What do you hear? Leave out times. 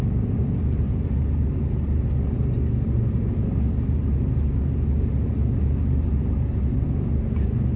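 A fishing boat's engine running, a steady low rumble.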